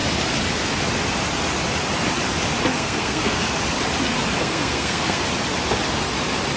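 Waterfall rushing down rock ledges: a steady, even rush of falling water.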